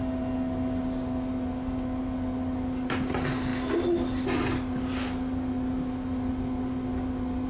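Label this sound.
soldering iron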